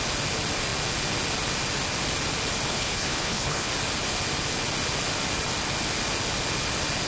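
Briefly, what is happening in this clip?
Loud, unbroken hiss of static that never changes, its energy strongest in the high range, with a few faint steady tones under it: noise from a corrupted recording rather than any real sound.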